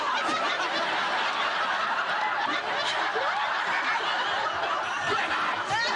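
A crowd of people laughing together, many voices at once in continuous laughter, with a man's laugh standing out about five and a half seconds in.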